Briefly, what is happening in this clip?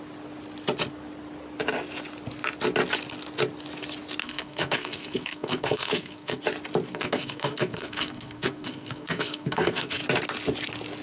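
Slime being played with by hand, giving runs of small crackling clicks and pops that come thick and fast.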